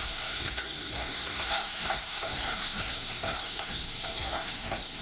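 Garlic cloves and cumin seeds sizzling steadily in hot mustard oil in an aluminium pot, stirred with a steel ladle.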